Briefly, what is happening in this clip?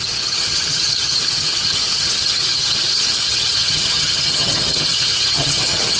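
Butter and olive oil sizzling steadily in a cast iron skillet.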